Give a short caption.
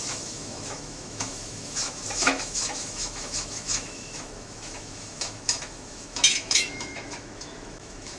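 Metal spatula scraping and knocking against a steel kadhai while chopped bitter gourd is stir-fried over a steady sizzle.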